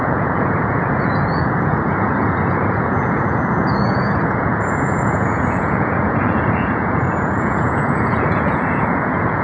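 Boeing 757-200 jet engines heard at a distance as a steady, even rumble while the airliner flies overhead.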